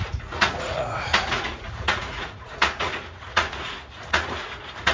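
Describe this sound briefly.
Clinks and knocks of stainless brewing equipment being handled.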